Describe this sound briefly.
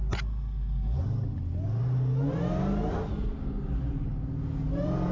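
Dodge SRT Hellcat's supercharged V8 revved hard for a burnout.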